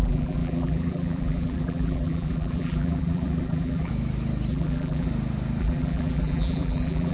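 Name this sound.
engine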